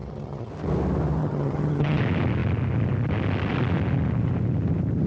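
An atomic bomb explosion on an old film soundtrack. A blast comes in suddenly about half a second in and carries on as a long, heavy rumble, with two louder hissing surges in the middle.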